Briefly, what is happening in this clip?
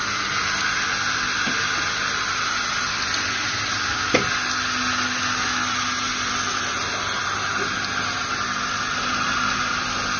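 Plecobot Hax-A facade cleaning robot running on a glass facade: a steady motor hum with a hissing, sizzle-like noise like water spray. A few sharp clicks stand out over it.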